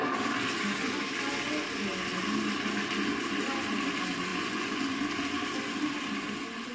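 Flush-valve toilet flushing: a steady rush of water pouring and swirling into the bowl, easing off near the end.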